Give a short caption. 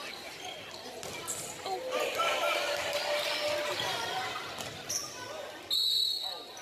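Indoor basketball game.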